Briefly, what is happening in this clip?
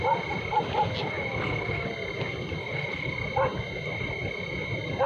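Dogs barking faintly.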